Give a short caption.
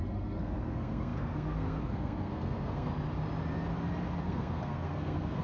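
In-cabin sound of the Bugatti Chiron Super Sport and Rimac Nevera at full throttle from a standing start to about 220 mph over a mile.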